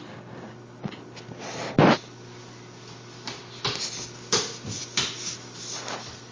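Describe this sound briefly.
Scattered light clicks, knocks and rustles of handling and movement in a room.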